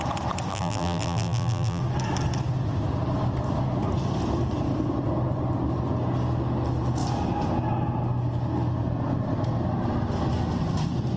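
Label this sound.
airsoft gun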